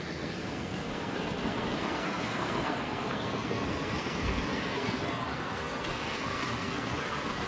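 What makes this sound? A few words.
stream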